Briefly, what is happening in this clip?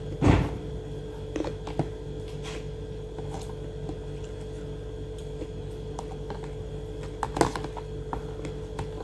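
Scattered light clicks and clinks of food being handled and eaten, with some chewing, over a steady low hum.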